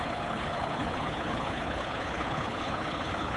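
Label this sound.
truck engine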